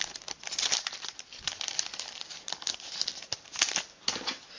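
Pokémon card booster pack foil wrappers and trading cards being handled: crinkling and rustling with many small irregular snaps.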